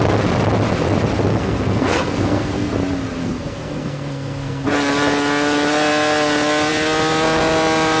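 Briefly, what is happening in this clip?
Spec Miata race car's four-cylinder engine pulling hard, heard from inside the cockpit, over a steady hiss of road and wind noise.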